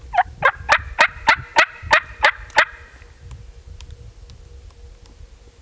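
Turkey call sounding a run of about nine loud, sharp yelps, about three a second, imitating a hen turkey; the run lasts a little over two seconds.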